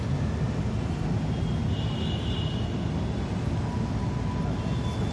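Steady low rumble of background room noise with no distinct events.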